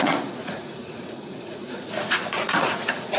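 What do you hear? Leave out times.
A Ragdoll kitten's paws scrabbling and knocking on a cardboard box as it climbs in and out.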